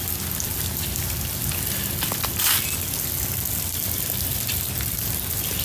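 Light cold drizzle pattering on ice-coated patio furniture and frozen ground: an even, faint hiss with scattered small ticks, and one brief louder hiss a little before the middle.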